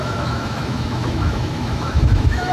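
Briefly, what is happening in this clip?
Chickens calling.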